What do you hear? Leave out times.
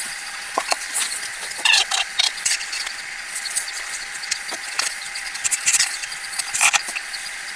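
Hands handling small hardware and tools on a particleboard panel: scattered light clicks and short rustles.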